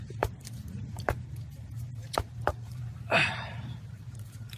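Four sharp, separate knocks at irregular spacing as something is struck or forced by hand in an attempt to open it, with a short breathy rush of noise a little past the middle over a low steady hum.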